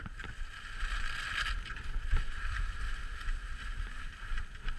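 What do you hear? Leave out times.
Skate skis scraping and gliding over groomed snow in uneven strokes, with wind rumbling on the microphone.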